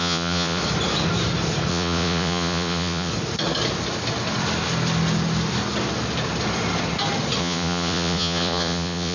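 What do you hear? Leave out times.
Fried rice sizzling in a steel wok while a metal spatula stirs and scrapes it, with frequent sharp clinks of metal on the wok.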